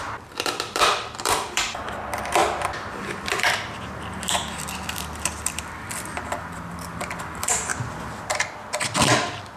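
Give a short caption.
Hands handling a wooden speaker cabinet: a run of sharp taps, clicks and knocks on the wood, with rubbing and scratching against its surface in between.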